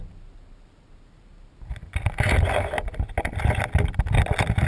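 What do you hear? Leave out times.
Handling noise from a GoPro in its waterproof housing being moved about in an aquarium: three bursts of rubbing and knocking.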